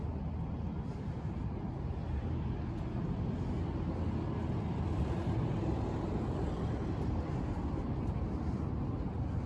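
Road traffic on a wide multi-lane avenue: a steady wash of passing cars and tyre noise, swelling as a delivery truck goes by about five seconds in.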